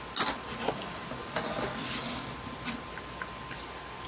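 A hobby tool set down with one sharp tap, then a lighter tick, soft rustling as small plastic kit parts are handled, and a few faint clicks.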